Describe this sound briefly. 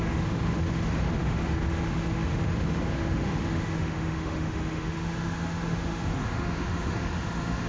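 Electric brushless motor and pusher propeller of a Bixler RC plane whining in flight, heard from the onboard camera, its pitch stepping up and down several times with the throttle. Rushing air underneath.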